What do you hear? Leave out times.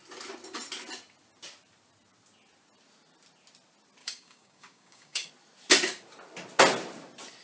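Metal hand tools clinking and clattering while someone rummages for an allen key, with scattered clicks.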